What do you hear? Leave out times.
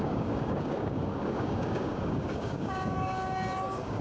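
Running noise of a fast Indian passenger train heard at an open coach doorway: a steady rumble of wheels on the rails with rushing air.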